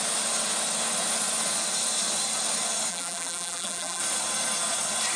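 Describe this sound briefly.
Bandsaw mill's blade sawing lengthwise through a large log, driven by its 15 kW motor, a loud, steady cutting noise.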